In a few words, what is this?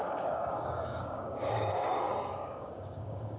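paddle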